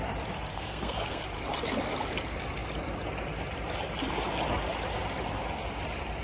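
Sea water washing and splashing against a harbour, over a steady low rumble.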